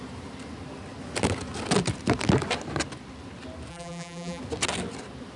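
A quick run of sharp clicks and rustles about one and a half seconds in, then one more click about four and a half seconds in, over a faint steady hiss.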